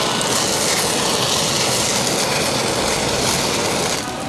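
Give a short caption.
Handheld kitchen blowtorch running with a steady hiss as its flame sears a slice of wagyu beef.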